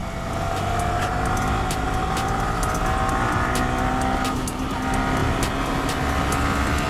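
Motorcycle engine running under throttle, its pitch climbing slowly, with a brief dip about four and a half seconds in before it picks up again.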